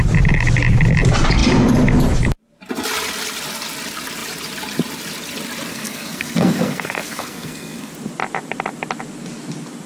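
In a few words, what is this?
noise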